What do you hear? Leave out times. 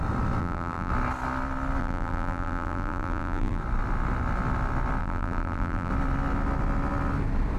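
Motorcycle ridden at road speed, heard from the rider's seat.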